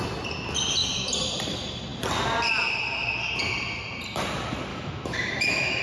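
Sneakers squeaking on a hardwood gym floor in short, high-pitched chirps during a badminton rally. A sharp crack of racket on shuttlecock comes about every two seconds. Both ring in a large, echoing hall.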